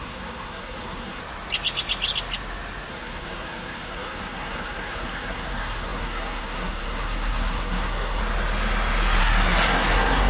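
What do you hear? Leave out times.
A car passing on a nearby road.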